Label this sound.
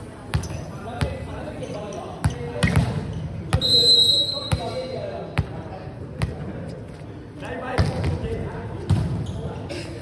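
volleyball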